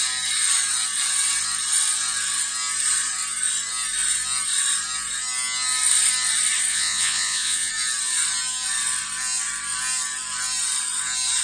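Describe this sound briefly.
Electric shaver switching on abruptly and buzzing continuously as it is run over beard stubble, its pitch and level wavering slightly as it moves across the face.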